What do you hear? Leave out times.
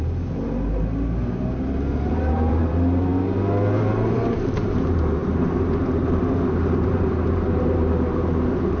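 Toyota AE111 Corolla Levin's engine and road noise heard from inside the cabin.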